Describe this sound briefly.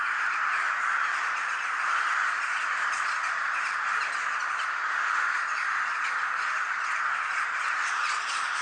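A large flock of crows cawing together as they gather in the treetops, a dense, unbroken chorus of overlapping calls.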